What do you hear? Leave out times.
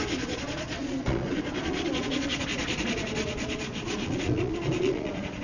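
Coloured pencil shading on drawing paper, a scratchy rub in quick, even back-and-forth strokes.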